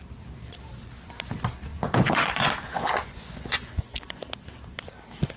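Handling noise from wiping a leather strap with a cloth: scattered light clicks and taps of its metal buckle, with a louder rustling scrape a little past one and a half seconds in.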